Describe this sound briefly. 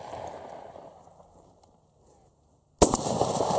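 Three shots from an Uzkon LA887 lever-action 12-gauge shotgun.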